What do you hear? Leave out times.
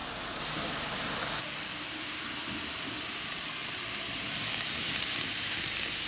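N-gauge model electric trains running on curved track: a steady rushing hiss of wheels on rail and motor hum.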